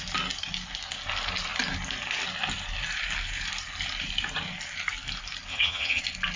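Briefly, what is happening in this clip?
Batter-coated eggplant slices sizzling and crackling as they shallow-fry in oil in a pan, with a metal spatula scraping and tapping the pan as the slices are turned.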